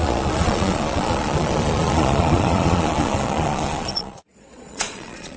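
Motorcycle engine running at low speed, cut off abruptly about four seconds in, then a single sharp click.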